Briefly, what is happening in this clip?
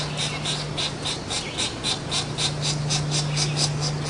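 Pileated woodpecker nestlings begging at the nest hole during a feeding.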